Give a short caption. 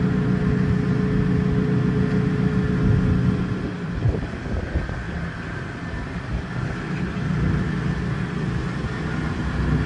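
Allis-Chalmers D19 tractor's six-cylinder engine running steadily while the loader tractor is driven slowly.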